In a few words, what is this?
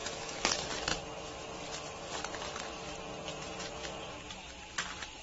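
plastic wrap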